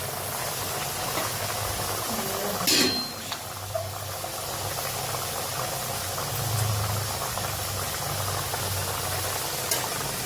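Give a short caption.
Rings of rice-flour dough deep-frying in hot oil in a kadai: a steady sizzle and bubbling.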